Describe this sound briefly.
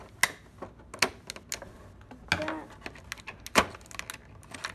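Scissors snipping through a clear plastic blister tray, with the thin plastic crackling as it is bent and pulled apart by hand. It comes as a string of sharp, irregular clicks.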